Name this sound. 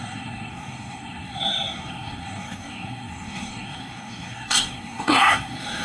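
ambience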